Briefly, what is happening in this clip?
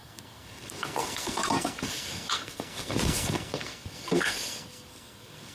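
Scattered bursts of metal clinks, clatter and knocks from parts and tools being handled on a stripped-down motorcycle.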